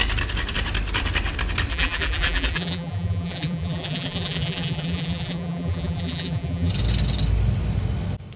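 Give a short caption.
Whole nutmeg grated on a flat stainless-steel hand grater: quick rasping strokes in a long run.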